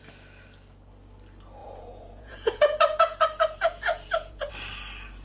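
A person laughing: a quick run of high-pitched ha-ha pulses, about five a second, starting about halfway through and lasting around two seconds.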